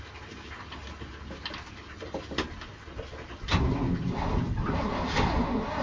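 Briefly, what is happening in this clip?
Carbureted gasoline boat engines being started for the first time.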